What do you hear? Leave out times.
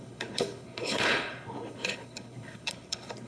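Plastic Lego pieces clicking and knocking as they are handled and pressed together.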